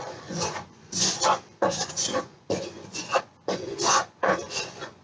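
A spoon scraping flour out of a bowl and stirring it into cake batter: a run of short, irregular scrapes, about two a second.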